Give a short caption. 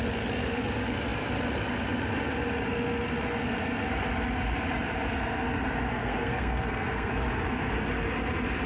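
Power Blast 2 HP dust collector running, a steady motor hum and rush of air.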